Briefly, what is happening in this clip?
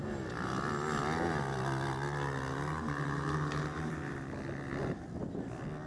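230 cc four-stroke motocross bikes racing on a dirt track, their engines revving up and down through the corners and gear changes, the pitch rising and falling throughout.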